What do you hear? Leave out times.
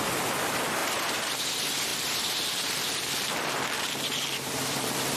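Robinson R44 helicopter in flight, heard from a camera outside the cabin.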